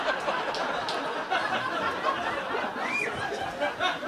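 Comedy-club audience laughter dying down into scattered chuckles and murmurs, with one short rising voice a little past three seconds in.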